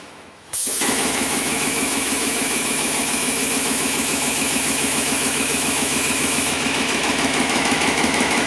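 Paint sprayer's electric pump kicking on suddenly about half a second in and running steadily with a rhythmic mechanical hum, while the spray gun hisses as paint is sprayed. The hiss stops a couple of seconds before the pump winds down near the end.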